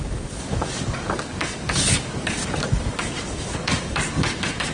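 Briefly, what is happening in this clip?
Chalk writing on a blackboard: scratchy strokes as a line diagram is drawn.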